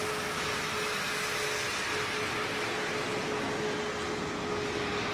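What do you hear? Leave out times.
Jet aircraft engine noise.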